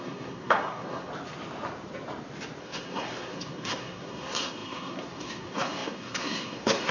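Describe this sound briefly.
Scattered knocks, clicks and clunks of parts being handled under the hood as the old radiator of a Chevy 2500HD pickup is unbolted and lifted out.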